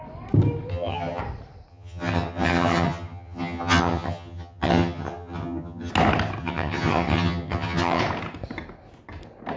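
Toy pieces being handled and knocked together on a shelf: clattering with several sharp knocks.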